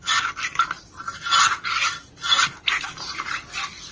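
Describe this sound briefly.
A small plastic spoon stirring a liquid drink mixture of water, lentils, lemon slices, cinnamon and cumin in a small saucepan, faintly scraping against the pot in many quick, irregular strokes. The stirring is meant to work the cinnamon into the water, since it does not mix in easily.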